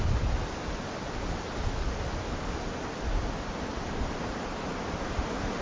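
Strong wind blowing through leafy tree branches, a steady rush and rustle of leaves. It is gustier at the start, with a low rumble that eases about a second in.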